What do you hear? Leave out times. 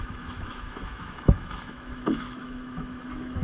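Canoe being paddled: paddle strokes in the water with sharp knocks of the paddle against the canoe hull.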